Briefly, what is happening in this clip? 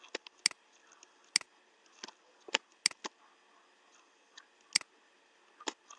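Computer mouse clicking: a dozen or so short, sharp clicks at irregular intervals over faint background hiss.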